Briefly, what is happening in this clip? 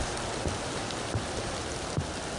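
Wet snow falling through trees.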